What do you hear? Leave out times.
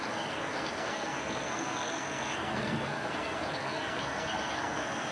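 Countryside ambience: many short bird chirps over a steady high insect trill.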